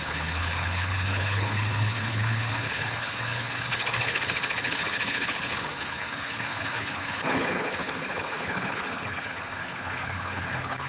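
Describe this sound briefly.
Metal lathe running steadily while a cutting tool turns the rusty face of a steel hydraulic-cylinder outer plate coupling, giving a steady machine hum with cutting noise.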